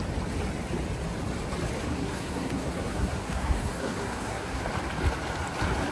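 Mediterranean sea water washing against the shore in a steady wash, with wind on the microphone. The wash cuts out abruptly near the end, leaving a few low buffets of wind.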